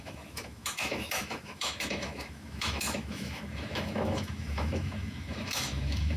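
Small irregular metal clicks and taps as screws and T-nuts are worked into the printer frame's aluminium extrusion rail, with one sharper click about five and a half seconds in.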